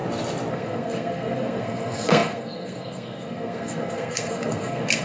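A makeup compact and brush being handled and put down: one sharp click about two seconds in, then a few faint taps near the end, over a steady low room hiss.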